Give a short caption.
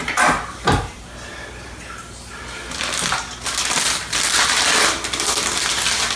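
Packaging being handled: plastic and paper wrapping crinkling and rustling as a model locomotive is unwrapped by hand, with a few soft knocks of the model and box on a table.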